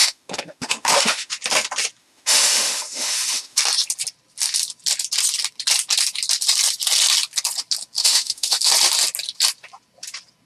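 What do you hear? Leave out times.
Topps jumbo foil card packs being torn open and their wrappers crinkled: a long run of irregular ripping and rustling with many short loud rips.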